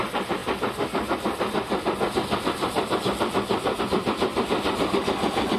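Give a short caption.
Large steam locomotive hauling a passenger train and working hard: a steady run of chuffing exhaust beats with a hiss over it, the beats coming faster and growing louder as it approaches and draws close.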